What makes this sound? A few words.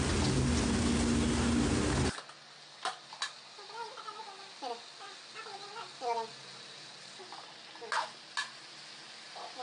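hum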